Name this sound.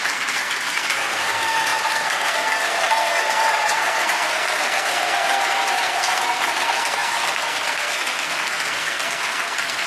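applause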